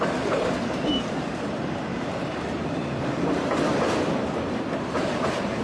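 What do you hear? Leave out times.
Freight cars of a long mixed-freight manifest train rolling past close by.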